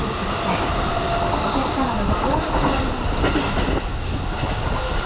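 Electric commuter train running at speed, heard from inside the passenger car: a steady rumble of wheels on rail, with a few clacks over rail joints a little over halfway through.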